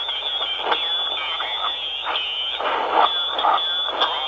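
Shortwave receiver tuned to 7.267 MHz in the 40-metre amateur band, playing weak, garbled single-sideband voice through repeated static crackles, with a steady high-pitched tone.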